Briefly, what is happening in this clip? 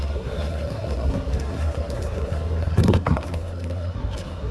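Steady low hum of rooftop mechanical equipment.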